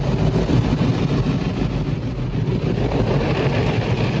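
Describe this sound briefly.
Istobal M'Start rollover car wash working over the car, heard from inside the cabin: water spray and the spinning Carlite brushes washing across the bodywork and glass make a steady, low rushing noise.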